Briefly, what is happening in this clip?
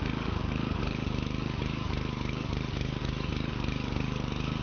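Small gas-engine garden tiller running steadily as its tines churn through the loose soil of a raised bed.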